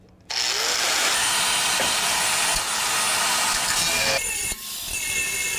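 Corded angle grinder with a cutoff wheel cutting through a corroded steel exhaust hanger, starting about half a second in. About four seconds in the sound shifts to a slightly quieter cut with a steady high ring in it.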